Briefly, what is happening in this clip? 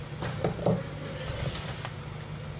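Light clicks and taps of tweezers and small hand tools on a phone-repair workbench.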